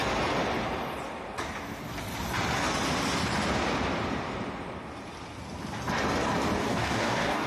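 Wheels of a meniscus roller coaster car rolling along its curved steel track. The rolling noise swells and fades three times as the car swings back and forth.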